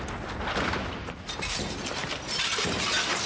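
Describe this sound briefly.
Dense clattering and crackling handling noise from a camera and its gear jostled while being carried at a run, many small knocks and scrapes close to the microphone.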